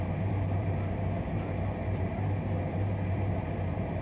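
Steady low hum under an even hiss of outdoor background noise, with no distinct events.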